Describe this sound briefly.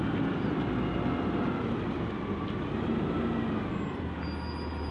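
Garbage truck's diesel engine revving up and down.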